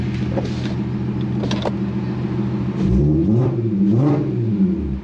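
Car engine with an aftermarket exhaust, heard from inside the cabin: idling steadily, then revved three times in quick throttle blips, each rising and falling, starting about two and a half seconds in.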